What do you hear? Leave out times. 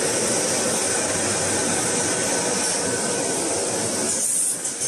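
TP21D toilet roll bundling machine running: a steady mechanical hum with hiss.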